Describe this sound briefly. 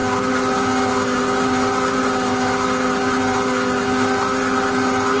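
Electric stand mixer's motor running with a steady hum while its flat beater works flour into cake batter.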